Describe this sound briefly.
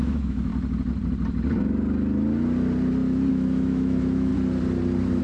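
Can-Am Renegade XMR 1000R's V-twin engine running through an SLG Sniper slip-on exhaust while riding.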